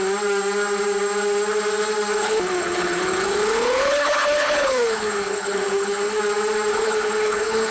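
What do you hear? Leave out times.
A quadcopter's brushless motors spinning 6x3-inch (6030) propellers.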